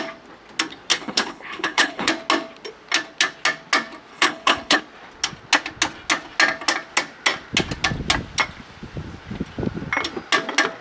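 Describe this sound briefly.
A metal tool striking metal in a car's engine bay.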